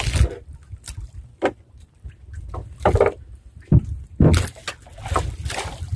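Water sloshing and splashing against a small wooden outrigger boat, with scattered light knocks and splashes while a hand line is hauled in against a hooked fish. Several louder splashes come near the end.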